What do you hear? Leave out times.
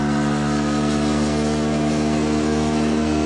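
Small outboard motor on an inflatable boat throttling up from idle.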